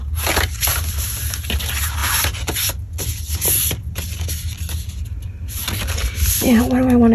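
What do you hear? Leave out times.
Paper being handled by hand on a cutting mat: rustling, rubbing and sliding as sheets are folded, pressed and moved.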